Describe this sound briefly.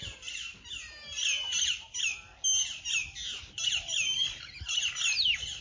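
A crowd of small birds chattering and squawking: many high, overlapping calls with quick downward sweeps, several at once, with no break.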